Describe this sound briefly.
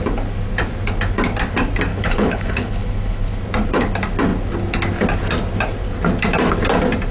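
Wooden spatula stirring and pressing a thick almond-powder and syrup paste in a stainless-steel saucepan.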